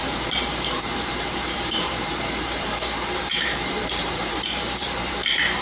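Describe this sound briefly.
A fork and chopsticks clinking against plates while tossing and mixing instant pancit canton noodles.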